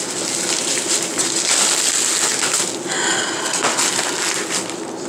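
Plastic bubble mailer crinkling and rustling as it is handled and opened, loudest about two seconds in. One sharp tap comes near the end of the rustling.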